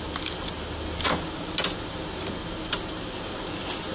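Scattered sharp metal clicks and knocks, a few of them roughly a second apart, from hands working an A/C refrigerant pipe loose at its condenser fitting in an opened-up engine bay.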